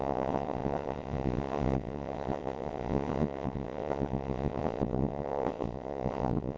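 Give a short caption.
KiHa 40 diesel railcar running along the line, heard from inside the passenger cabin: a steady rumble of wheels and engine with irregular clicks over the rail joints.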